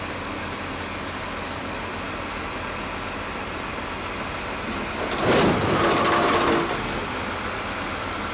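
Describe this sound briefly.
Heavy diesel engine running steadily under load.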